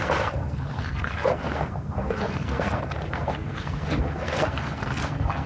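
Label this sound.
footsteps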